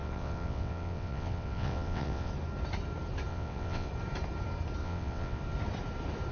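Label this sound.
diesel locomotive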